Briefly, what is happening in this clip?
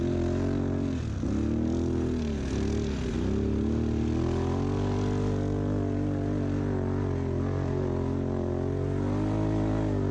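ATV engine running hard up a snowy slope.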